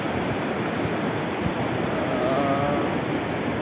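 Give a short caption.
Swollen, fast river current rushing steadily over rapids and stones, a dense continuous wash of water noise.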